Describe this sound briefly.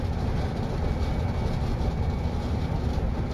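Passenger train running at speed, heard from inside the carriage by the doors: a deep, steady noise of the wheels on the rails and the car's running, with no break.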